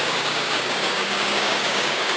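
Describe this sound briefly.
Very heavy rain pouring down steadily, a dense, even hiss with no let-up.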